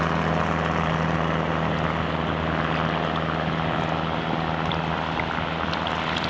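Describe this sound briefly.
An engine passing by.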